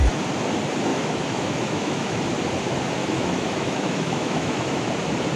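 Steady rush of a small rocky stream of running water.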